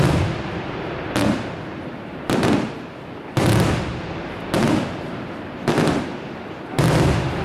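Aerial fireworks shells bursting overhead, seven loud booms about a second apart, each followed by a rolling echo.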